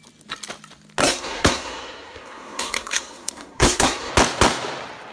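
Gunfire from an AR-style rifle: two shots about half a second in, then a quick string of four around three and a half seconds in, each with a long echo. The shooter then switches to a pistol, which fires twice near the end. A short beep comes right at the start.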